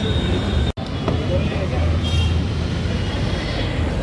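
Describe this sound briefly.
Street traffic noise.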